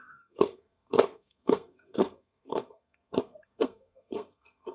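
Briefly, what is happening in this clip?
A person chewing close to a clip-on microphone.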